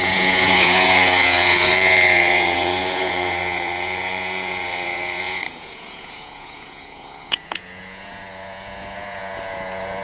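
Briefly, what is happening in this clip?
50cc mini dirt bike engines riding past.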